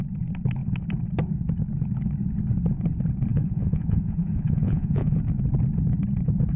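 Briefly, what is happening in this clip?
Wind noise on a handlebar-mounted camera as a fat bike rolls downhill over snow, with scattered knocks and rattles from the bike over bumps.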